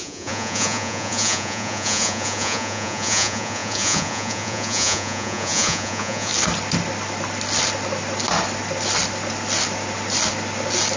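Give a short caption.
A large kitchen knife chopping fresh spinach on a wooden cutting board.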